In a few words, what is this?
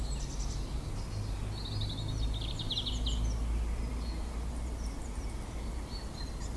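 birds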